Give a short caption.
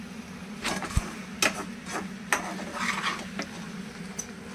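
Spatula stirring and scraping macaroni in a non-stick frying pan on a gas stove: irregular clinks and scrapes against the pan, over a steady low hum.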